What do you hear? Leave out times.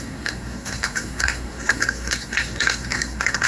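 Wooden craft stick stirring finishing resin in a small plastic mixing cup.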